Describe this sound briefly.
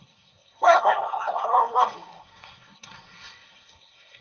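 Dog barking.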